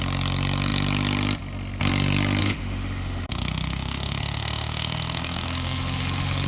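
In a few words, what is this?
tractor engine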